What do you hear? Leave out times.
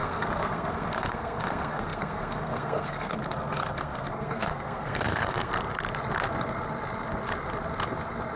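Bicycle riding over city streets behind a slow car: steady rolling road and traffic noise, with scattered sharp knocks and rattles from bumps.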